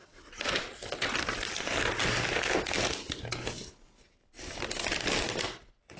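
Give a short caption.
Self-adhesive decorative film being pulled back and its paper backing liner handled, crinkling and crackling in three spurts with short pauses between.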